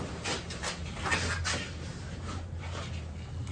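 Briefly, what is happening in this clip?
A blue enamel coffee pot is lifted off the wood stove's top with a few light knocks.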